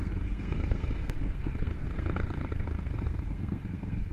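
Honda TRX450 quad's single-cylinder four-stroke engine running steadily, close to the microphone.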